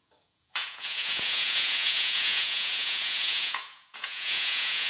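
Loud hiss of steam rushing out of an aluminium pressure cooker's vent as its pressure is let out. The hiss starts about a second in, cuts off suddenly just before four seconds, and starts again a moment later.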